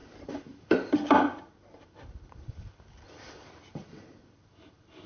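Tools being handled against a wooden drawer and its metal slide: two sharp knocks about a second in, then faint rubbing and small clatters as a combination square and cordless drill are set in place.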